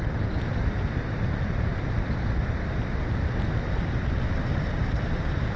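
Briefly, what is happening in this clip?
Steady rush of wind over the keychain camera's microphone aboard a Cularis RC glider soaring at altitude, with a few faint, brief high-pitched tones now and then.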